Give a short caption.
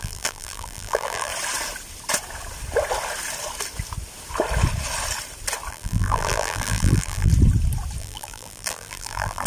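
Shallow muddy water splashing and sloshing in irregular bursts as a person wades and gropes by hand for fish.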